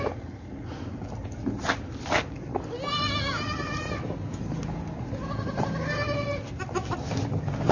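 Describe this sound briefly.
Goats bleating, about five separate calls spread through, mixed with a few sharp knocks, two of them louder than the calls.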